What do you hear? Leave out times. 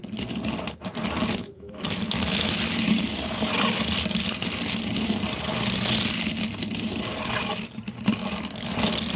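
Steady engine-like whirring, breaking off briefly a few times.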